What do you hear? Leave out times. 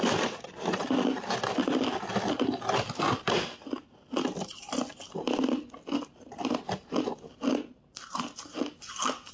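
Hard frost-coated ice bitten and chewed, giving many sharp, rapid crunches in runs with short quieter gaps.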